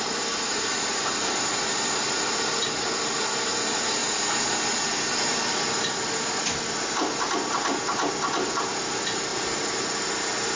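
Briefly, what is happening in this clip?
Chevalier FSG-1224AD surface grinder running its automatic grinding cycle, with a steady hum from the machine.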